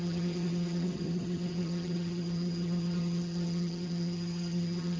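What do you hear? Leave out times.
Tricopter's electric motors and propellers running in flight, a steady buzzing hum close to the onboard camera, with a thin high whine above it.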